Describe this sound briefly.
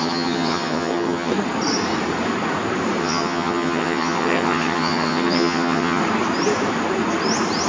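Outdoor ambience.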